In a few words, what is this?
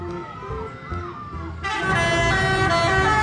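bus horn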